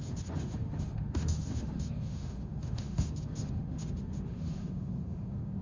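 A hand rolling a log of Sculpey polymer clay back and forth on a tabletop: soft, repeated rubbing strokes that die away about two-thirds of the way in as the log is picked up. A steady low hum runs underneath.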